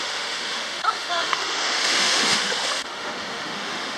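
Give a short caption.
Small waves lapping and washing up onto a sandy beach: a steady surf hiss.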